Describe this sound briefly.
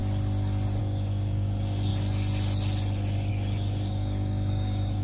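Hot air rework gun blowing steadily: a constant hum with a light airy hiss, heating a circuit board to reflow the solder under a chip.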